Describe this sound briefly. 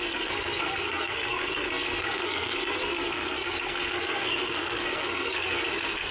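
The two-cylinder engine of a 1947 John Deere D ("Poppin' Johnny"), converted to LP, pops steadily while it drives a running threshing machine.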